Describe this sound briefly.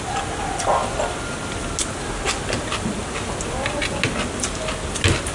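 Chickens clucking on and off, with a few sharp clicks.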